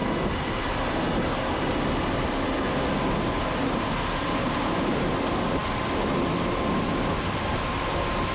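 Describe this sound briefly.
M936A2 five-ton military wrecker driving at a steady speed, heard from inside the cab: its diesel engine runs evenly under the rumble of road and drivetrain noise, with a faint thin steady whine above it.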